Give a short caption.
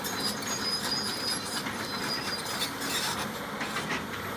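2003 John Deere 330C LC crawler excavator's Deere diesel engine running steadily while the machine tracks over gravel, its steel track chains clanking and knocking throughout.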